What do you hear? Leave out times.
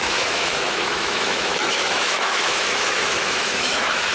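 Plov sizzling in a 12-litre kazan over a wood-fired stove, with a skimmer stirring and scraping through the food.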